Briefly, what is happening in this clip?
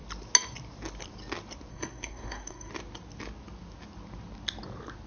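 Close-miked mouth sounds of eating broccoli cream soup: soft smacks and small clicks while chewing and swallowing.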